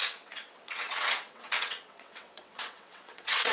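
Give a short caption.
Irregular plastic clicks and rattles of LEGO bricks as a LEGO bolt-action rifle's magazine and mechanism are handled.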